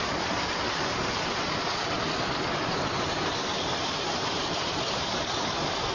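A steady, loud rushing noise with no distinct tone or rhythm.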